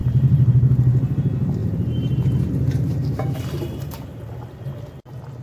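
Fried fish pieces and fried potatoes going into a kadai of simmering fish-curry gravy, with a steady low bubbling throughout. A spoon clinks against the pan a few times about three and a half seconds in.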